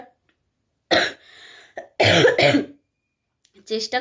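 A woman coughing: one short cough about a second in, then a louder double cough around two seconds in. She is ill with a fever.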